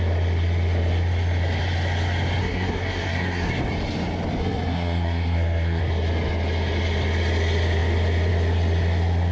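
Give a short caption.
Caterpillar C15 diesel in a straight-piped Peterbilt running steadily under load.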